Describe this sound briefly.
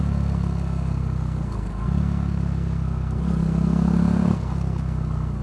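Benelli TNT 125's single-cylinder four-stroke engine running through its stock exhaust while riding. The pitch climbs in each gear and drops sharply at each of several gear changes.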